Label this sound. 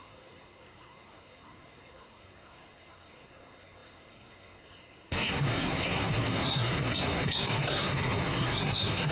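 birds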